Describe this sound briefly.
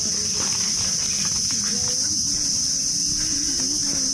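Steady, high-pitched insect chorus droning without a break, over a low rumble.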